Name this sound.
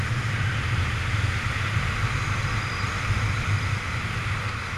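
wind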